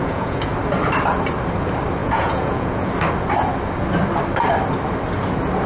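Metal utensils clanking on cookware, about five short ringing strikes over a steady background noise, the loudest a little before the end.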